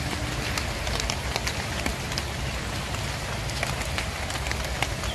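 Light rain pattering: scattered drops ticking on leaves and grass over a steady hiss and a low rumble.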